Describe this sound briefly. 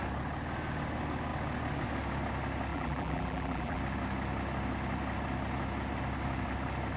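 Truck diesel engine running steadily to drive a hydraulic loader crane lifting wrapped silage bales.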